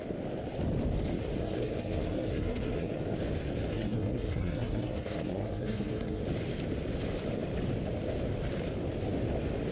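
Steady rushing noise of a dog sled running over a snow trail: runners sliding on snow with wind on the microphone, briefly louder about a second in.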